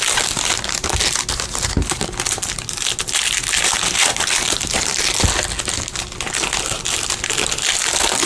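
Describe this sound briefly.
Foil trading-card pack wrappers crinkling and tearing as packs are opened by hand, a dense run of quick crackles.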